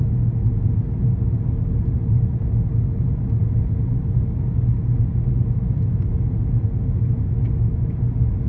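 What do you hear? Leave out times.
Steady cabin noise inside an Airbus A340-600 on approach: the low, even rumble of its four Rolls-Royce Trent 500 engines and air rushing past the fuselage, with a steady hum above it.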